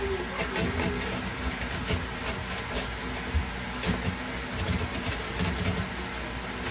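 Light, scattered knocks and scrapes of a small wooden clamping block being shifted and turned on a cedar guitar top, over a steady low hum.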